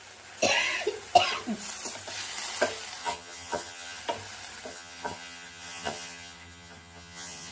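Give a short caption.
Wooden spatula scraping and knocking against a metal frying pan as mint leaves are stir-fried, over a low sizzle.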